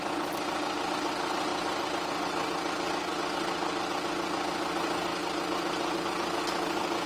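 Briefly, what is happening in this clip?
Steady engine idle from a John Deere 310SE backhoe and a pickup truck running side by side, an even drone that does not change.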